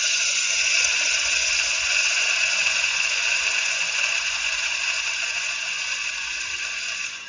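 Octopus pop-it hex fidget spinner whirring on its centre bearing after a flick: the whirr starts suddenly, holds steady and slowly fades as it spins down, then drops sharply near the end.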